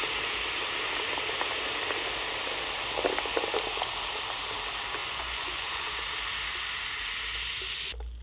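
Fizzy carbonated drink being sipped steadily through a straw: a continuous fizzing hiss with a few swallows about three seconds in, cutting off suddenly near the end when the sipping stops.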